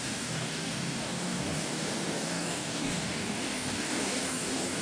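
Street traffic passing: a steady rumble of engines and tyres, a little louder through the middle.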